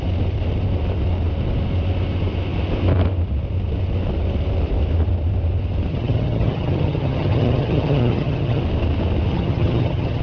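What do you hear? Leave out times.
Spec Miata race car's four-cylinder engine and road noise heard from the onboard camera: a steady drone that holds one pitch, with no shifts or revs.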